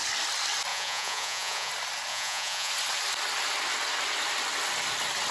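Spice-marinated fish slices sizzling in hot oil as they are laid one after another into a shallow pan: a steady, dense hiss of shallow frying.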